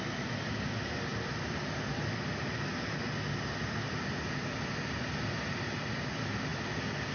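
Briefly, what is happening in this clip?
Steady jet whine of a Boeing 737-700 standing at the gate, an even rushing noise with a constant high-pitched tone.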